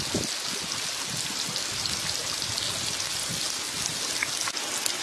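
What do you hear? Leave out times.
Oil sizzling steadily in a hot pan around bitter melon rings being fried, with scattered small crackles.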